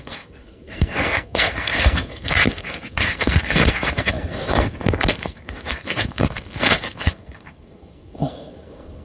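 Loose slate shards crunching, clinking and scraping with close handling knocks as the camera is set down among them: a run of sharp clicks and scrapes that stops near the end.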